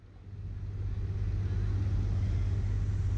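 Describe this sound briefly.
A few brief clicks.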